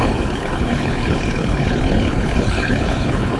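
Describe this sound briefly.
Steady low rumble of wind buffeting the microphone, with road noise, while riding along a road.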